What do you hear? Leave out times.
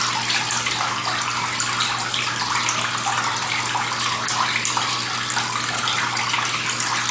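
Running water trickling and splashing steadily, a dense patter of small splashes.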